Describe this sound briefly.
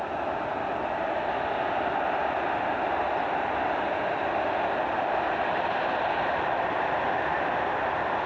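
Airbus A380 taxiing with its four jet engines at low taxi power, a steady engine rush and whine.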